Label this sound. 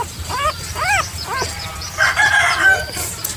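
rooster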